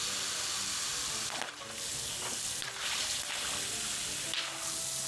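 Water hissing as it sprays from the open fill tubes of a Bunch O Balloons water-balloon filler on a garden hose. Several sharp pops of water balloons bursting, a double pop about one and a half seconds in and more at intervals after.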